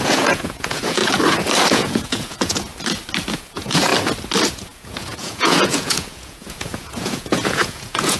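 Footsteps crunching in snow, an irregular run of soft steps about every half second.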